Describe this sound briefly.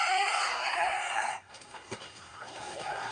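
Chickens clucking.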